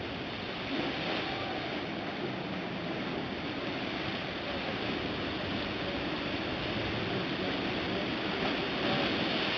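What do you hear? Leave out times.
Rough sea and wind.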